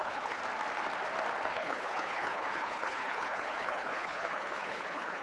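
A large audience applauding in a hall after a joke: dense, steady clapping that starts to ease off near the end.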